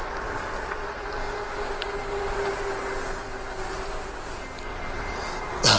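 Electric mountain bike cruising on pavement under pedal assist: a steady rumble of wind on the microphone and tyres on the road, with a thin steady motor whine.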